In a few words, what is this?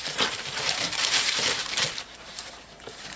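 plastic bag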